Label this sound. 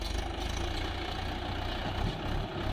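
tractor engine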